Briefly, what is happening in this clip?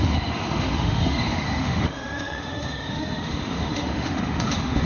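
The electric drive motors and gearboxes of a Peg Perego 24-volt ride-on toy car, running under load with a steady high whine over the rumble of the wheels on pavement.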